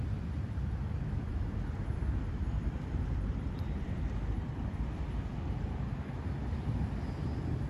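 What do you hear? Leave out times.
Steady low rumble of passing road traffic and running vehicles, with no single event standing out.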